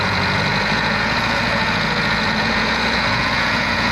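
Massey Ferguson 240's three-cylinder diesel engine running steadily at idle, in gear and hitched to a fully loaded trolley, just before it is opened up to pull away.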